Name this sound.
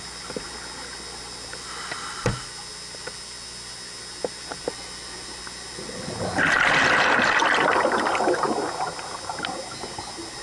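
scuba bubbles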